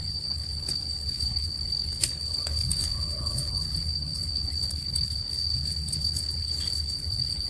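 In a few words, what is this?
insect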